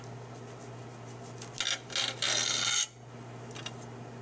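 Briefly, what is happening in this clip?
Dragon fruit skin being peeled off by hand.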